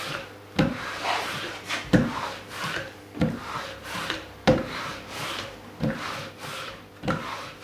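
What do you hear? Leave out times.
Hand work on a lithographic stone.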